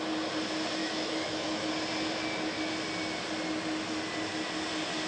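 Boeing 737 freighter's jet engines running as it rolls along the runway: a loud, steady roar with a high whine on top.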